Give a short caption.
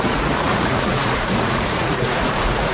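Steady rush of fast, shallow river water running over rapids around a kayak, mixed with wind buffeting the microphone.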